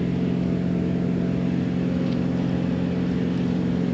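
An engine running steadily at a constant speed: an even, unchanging low hum.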